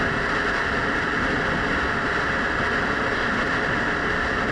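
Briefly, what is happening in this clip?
Suzuki Let's 4 moped scooter under way in traffic: steady wind rush on the microphone over the hum of its small single-cylinder engine, whose pitch drifts gently with the throttle.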